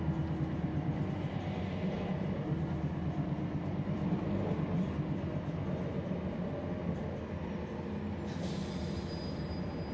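The Cummins ISL9 inline-six diesel of a NABI 40-SFW transit bus, running under way and heard from on board. It is a steady low drone with the cabin rattling throughout, easing slightly in the last few seconds. About eight and a half seconds in there is a short high-pitched squeal and hiss.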